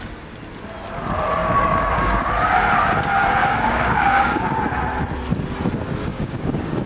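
BMW E36 M3's straight-six engine running under load, heard from inside the cabin, while the street tyres squeal through a slide. The squeal rises about half a second in, wavers in pitch for some four seconds, then fades, leaving the engine.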